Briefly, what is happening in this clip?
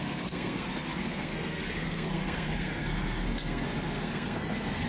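Steady roadside traffic noise: the engines and tyres of passing motorbikes and trucks.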